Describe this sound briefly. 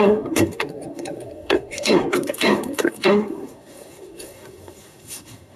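A hammer driving a screwdriver against a rusted, half-cut nut on a leaf spring shackle bolt to split it off.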